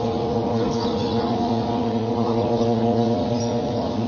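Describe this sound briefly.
Steady droning hum made of several held tones, with faint short high chirps scattered over it.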